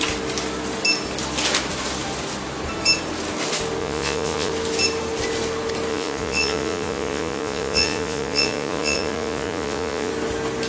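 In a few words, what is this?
barcode scanner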